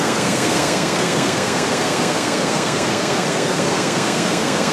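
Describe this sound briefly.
Steady, even rush of ocean surf and wind.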